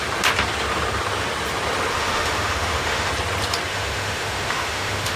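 Steady hiss of noodles simmering in a wok on a portable gas stove, with a sharp clink about half a second in and a fainter one near the end.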